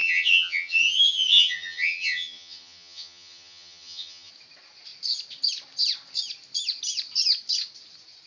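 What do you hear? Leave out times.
Oriental magpie-robin (kacer) singing loud, varied whistled phrases of quick rising and falling notes, in about six bursts with short pauses between them.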